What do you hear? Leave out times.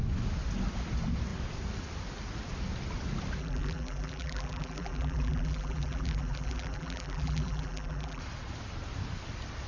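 Steady rain with rolling thunder.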